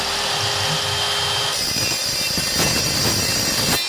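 Evolution EVOSAW180HD 7-1/4-inch steel-cutting circular saw running at full speed with a steady whine, then biting into steel rebar from about two seconds in with a harsher, higher cutting noise. Near the end the cutting noise stops abruptly and the motor spins on freely.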